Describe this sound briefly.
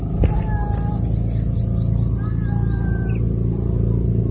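Outdoor hillside ambience: a steady high insect drone over a low rumble, with a few knocks of footsteps on concrete steps.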